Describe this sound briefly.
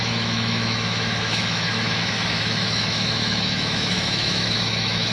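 Diesel engine of a heavily loaded Mitsubishi tandem-axle truck pulling up a hill at steady revs as it passes close by, a steady low drone.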